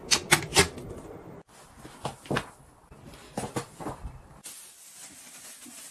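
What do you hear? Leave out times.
Clicks, knocks and rubbing of household objects being handled, in several short takes that start and stop abruptly.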